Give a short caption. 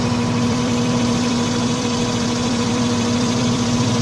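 Carrier 3-ton R410A air-conditioner condensing unit running: a steady hum from the compressor with the rush of the condenser fan.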